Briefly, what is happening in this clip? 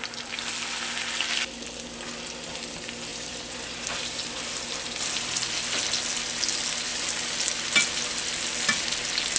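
Flour-dredged veal shanks searing in hot oil in a stainless steel pan.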